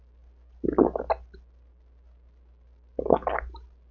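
A person gulping a drink from a bottle close to the microphone: two short gulps, one about a second in and another near the end.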